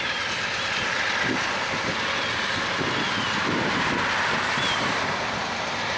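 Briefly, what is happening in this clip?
Amtrak GE P42DC diesel locomotive hauling a passenger train, its engine and wheels on the rails growing steadily louder as it approaches.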